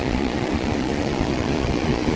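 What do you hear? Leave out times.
Ocean surf breaking and washing up a sandy beach, a steady rush of noise, with wind.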